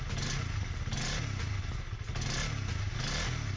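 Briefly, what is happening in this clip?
Honda CB150R's single-cylinder engine revved in repeated throttle blips, its pitch rising and falling between them. The engine has run on 100% cooking oil in place of engine oil for over five months, and the owner finds it still smooth.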